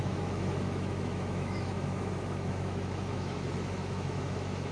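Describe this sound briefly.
Swaraj tractor's diesel engine running steadily as the tractor puddles a flooded paddy field on cage wheels.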